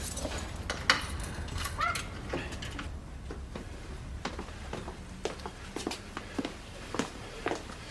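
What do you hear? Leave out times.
Irregular clicks, rattles and scuffs of a door being worked open and footsteps, over a steady low hum.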